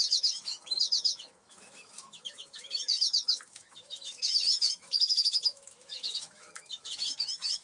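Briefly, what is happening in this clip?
Norwich canary singing.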